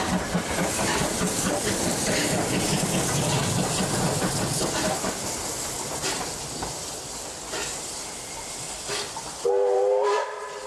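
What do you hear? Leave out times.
A steam-hauled train running.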